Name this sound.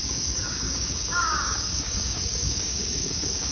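crow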